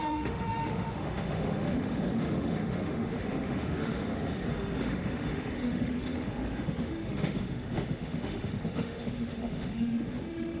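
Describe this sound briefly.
Heritage train passing close, hauled by an FS E.646 electric locomotive with steam locomotive 746.038 in the consist.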